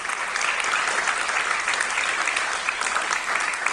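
Audience applauding, many hands clapping at once at a steady level.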